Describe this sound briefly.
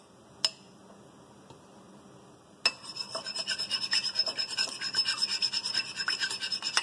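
Metal spoon stirring a runny coffee-and-oil mixture with garlic bits in a ceramic bowl.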